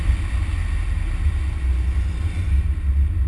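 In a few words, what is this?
vehicle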